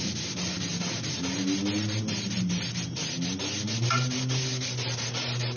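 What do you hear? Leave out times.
Compressed-air paint spray gun hissing in quick bursts, the hiss broken by many short gaps, over a low hum that wavers in pitch.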